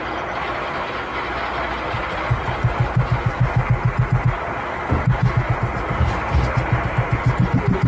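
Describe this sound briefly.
Soft, rapid dabbing taps of a magic-eraser sponge against a stainless steel tumbler.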